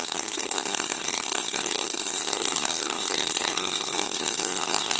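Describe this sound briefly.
MIG welding arc from an ESAB EMP 215ic set to zero inductance, crackling steadily as the wire short-circuits into the puddle and throws a lot of spatter.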